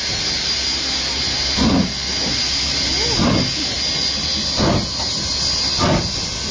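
Steam locomotive 3801, a 4-6-2, getting under way. Its exhaust beats come slowly, about one every second and a half and drawing closer together as it picks up speed, over a steady hiss of steam escaping from the open cylinder drain cocks.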